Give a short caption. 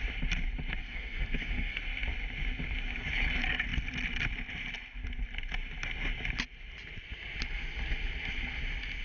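A dog sled moving over a packed snow trail: its runners make a steady sliding noise on the snow, with frequent small clicks and knocks from the sled as it rides over bumps, over a low rumble.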